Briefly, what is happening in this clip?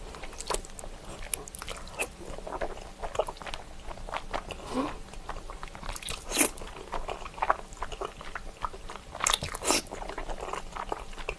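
Close-miked eating sounds of spicy tteokbokki: slurping flat glass noodles, chewing chewy rice cakes and sausage, and wooden chopsticks clicking against the glass bowl.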